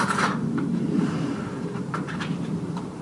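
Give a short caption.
A bucket of ice water being handled and lifted, with three short clinking rattles of ice and bucket.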